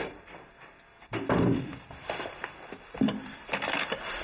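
A door shutting with a heavy thud, then a sharper thump and a few quick knocks and clicks near the end.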